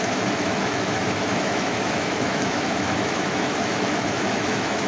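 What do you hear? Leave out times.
Steady rain falling and splashing on a wet street, an even, unbroken hiss with no letup.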